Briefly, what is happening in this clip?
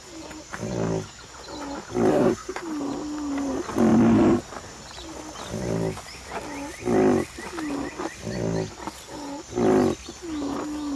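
Rhinoceros calling.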